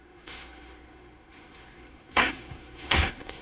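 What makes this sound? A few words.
knocks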